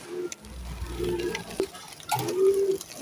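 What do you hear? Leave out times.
Dry, crumbly sand-cement chunks crushed in the hands, gritty crackling with sand and small lumps pattering and trickling down into a bowl.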